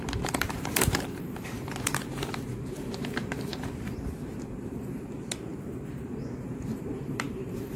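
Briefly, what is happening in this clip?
Plastic food wrapper crinkling as it is pulled open and a sticky rice burger in a plastic tray is slid out.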